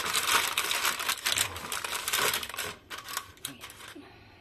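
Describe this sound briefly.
Disposable paper air fryer liner crinkling as it is pressed and smoothed into the air fryer basket by hand.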